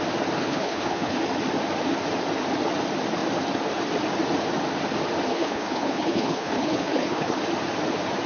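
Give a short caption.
Mountain stream pouring over a small rocky cascade between boulders, a steady, even rush of water.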